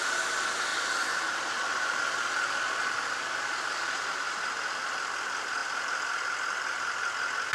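Steady drone of an idling fire engine, with a few sharp knocks close together near the end.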